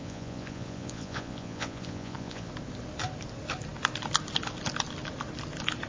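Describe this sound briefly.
Pink silicone whisk stirring mashed banana, egg and yogurt in a glass bowl.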